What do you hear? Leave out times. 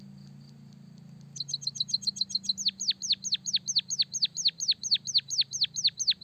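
White-headed munia chirping.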